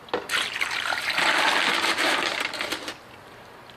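Water poured from a plastic jug splashes over a strainer full of tumbled rocks and ceramic tumbling media, rinsing off the grit slurry after the second tumbling stage. The pour lasts about two and a half seconds and then stops.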